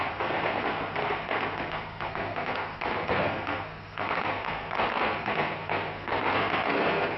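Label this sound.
firecrackers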